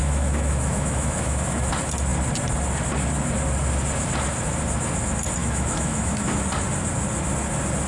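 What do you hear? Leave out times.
Steady low machine hum from the hot stamping machine, with light, scattered clicks as small clear needle parts are picked from a metal tray and set into its fixture.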